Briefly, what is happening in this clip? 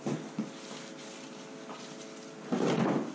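Scattered metal knocks and clunks as a Ski-Doo MXZ 600RS two-stroke engine is shifted and worked out of the snowmobile chassis.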